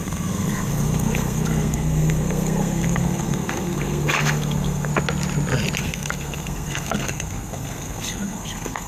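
Cats crunching dry kibble: scattered sharp crunches and clicks, mostly in the second half, over a faint low hum.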